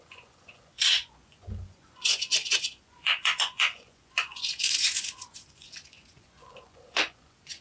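Toy plastic tomato being pulled apart into its hook-and-loop halves and pressed back together: several short ripping sounds, with sharp plastic clicks and taps in between.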